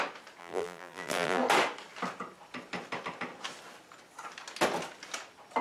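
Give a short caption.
Glass jars being handled on a table: a lid twisted off, dried herbs tipped out, and jars knocked and set down in a series of clunks and clinks.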